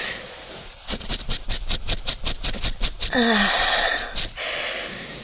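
Female voice making rapid, dog-like huffing breaths, about nine short breaths a second for a couple of seconds. Then comes a short breathy vocal sound that falls in pitch.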